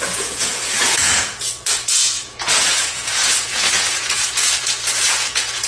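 Pink tinsel artificial Christmas tree branches and a plastic bag being handled. There is a sharp knock about a second in, two lighter knocks soon after, then continuous rustling.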